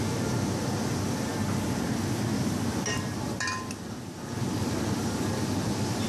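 Steady roar of a commercial kitchen's extractor hood and gas ranges running. A few bright metallic clinks of utensils or pans come about two and a half to three and a half seconds in.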